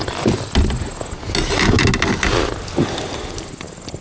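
A small hooked fish splashing and flapping at the side of the boat as it is landed. A couple of knocks come about half a second in, then a burst of splashing and knocking about one and a half seconds in, with insects chirring steadily in the background.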